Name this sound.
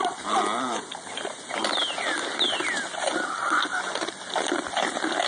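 goat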